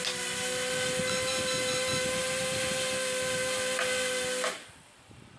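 The motors and propellers of an HF F803C micro quadcopter whine steadily with the transmitter switched off. This is the fault the drone has on losing its signal: the motors keep spinning and speed up instead of stopping, which lets it fly away. The whine stops suddenly about three-quarters of the way through, and there are two faint clicks, one near the start and one shortly before the stop.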